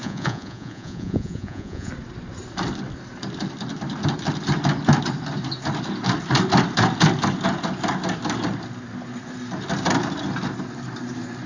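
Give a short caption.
Engine of the vehicle towing a wheeled roping dummy, running steadily, with frequent rattling and clicking over it.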